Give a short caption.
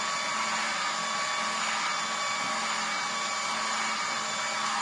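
Vertical slow juicer's motor running steadily as its auger presses pineapple.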